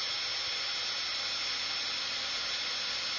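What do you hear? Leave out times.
Power drill running under load, a 1/8-inch bit drilling into a hard broken bolt in a cast iron engine block through a centering guide bolt.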